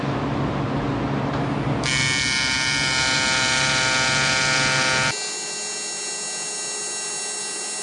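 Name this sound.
welder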